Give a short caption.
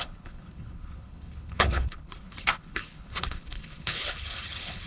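Knife work on grouse carcasses on a metal table: scattered clicks and knocks of the blade and birds on the steel, with stretches of tearing and rustling as skin and feathers are pulled off the breast meat.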